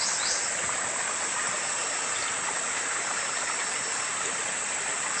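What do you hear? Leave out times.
Forest ambience: a steady high insect drone.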